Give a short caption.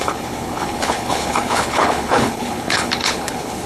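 Handling sounds of a fabric backpack being packed: scattered rustles, light knocks and zipper pulls as a charging cable and other items go in, with a faint steady hum underneath.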